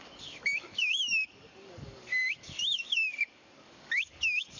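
A woman whistling kuş dili, the whistled form of Turkish, with her fingers in her mouth. It comes as three phrases of high whistles, each about a second long, whose pitch slides up and down.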